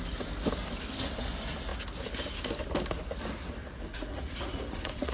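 Light scratching and ticking of steel picture-hanging wire and a small metal frame hanger being handled and fitted, with one sharp click about three seconds in.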